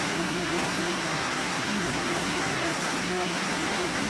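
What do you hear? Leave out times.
Steady mechanical din of a citrus packing line: a Vizier citrus sizer's chain conveyor and fruit lanes running, with a low steady hum under the noise.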